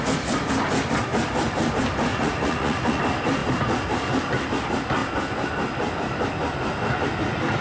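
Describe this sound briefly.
LMS Royal Scot class three-cylinder 4-6-0 steam locomotive 46100 under steam.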